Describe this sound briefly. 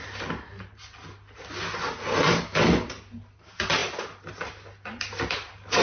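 Intermittent rustling, scraping and wooden knocks from paper and wood being handled at the firebox of a brick heating stove.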